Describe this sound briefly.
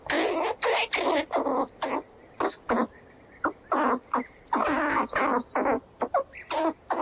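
Squirrel chattering.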